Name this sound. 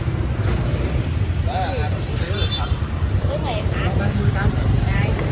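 motorbike traffic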